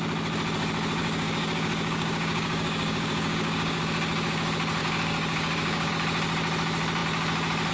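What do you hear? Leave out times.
BA02S automatic clay brick extruding machine running steadily with a constant mechanical hum.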